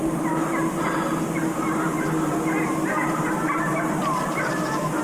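Many short animal calls overlapping from a distance, over a steady low hum.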